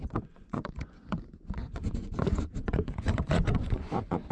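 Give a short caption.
Snowmobile riding along a trail in deep snow, with a dense run of irregular knocks and thumps from the machine.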